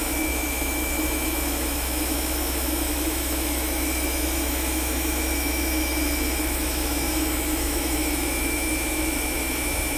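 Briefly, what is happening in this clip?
Cruise N Comfort 12-volt air conditioner running with a steady whirring drone and a low hum while refrigerant is charged into it from a can.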